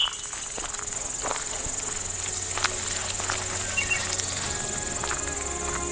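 Steady high chirring of field insects such as crickets, with scattered soft ticks and rustles from footsteps through tall dry grass, and a couple of short high chirps.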